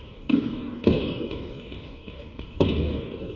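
A table tennis ball being served and struck: a quick, uneven run of sharp clicks as it hits the rubber of the bats and bounces on the table, each with a short echo. The loudest hits come about a second and two and a half seconds in.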